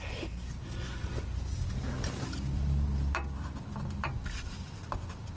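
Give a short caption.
A few scattered metal clicks and clinks from hand tools and parts being handled under a car while the oil pan is freed and lowered, over a low rumble.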